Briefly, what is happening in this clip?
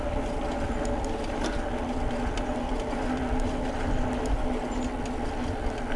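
Eahora Juliet e-bike riding along a paved trail: wind buffeting the microphone and tyre rumble, with a steady electric motor whine.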